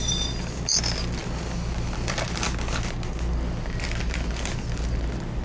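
A plastic snack bag of Pipcorn Twists being handled: soft crinkling in two short spells, with one sharp click about half a second in.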